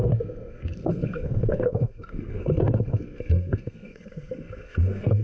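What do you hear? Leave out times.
Sea water heard through a camera held underwater: muffled sloshing and gurgling with irregular low bumps and knocks as the swimmer moves, over a faint steady hum.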